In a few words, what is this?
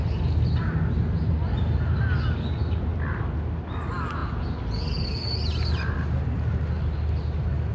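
birds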